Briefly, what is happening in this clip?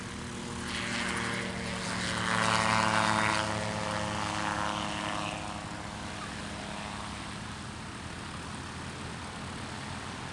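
Light single-engine propeller aircraft taking off one after another.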